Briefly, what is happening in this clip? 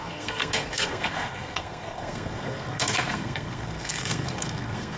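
Metal spatula clinking and scraping against a large aluminium wok of stir-fried vegetables.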